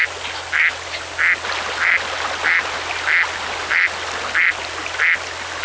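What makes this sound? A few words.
duck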